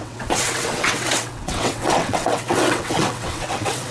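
Gear being handled and a nylon backpack pocket being rummaged: irregular rustles, scrapes and light knocks, over a steady low hum.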